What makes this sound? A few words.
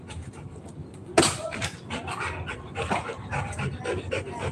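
dog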